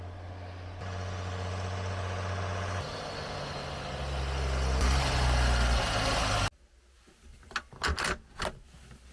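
Magirus Deutz truck's air-cooled diesel engine running as the truck drives, the sound shifting abruptly twice and cutting off about six and a half seconds in. A few sharp knocks follow near the end.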